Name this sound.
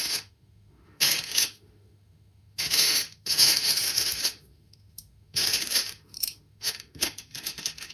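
LEGO bricks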